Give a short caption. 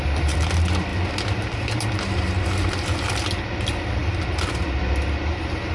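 Chip bag crinkling as a hand reaches into it, with crunchy chewing of thin potato chips.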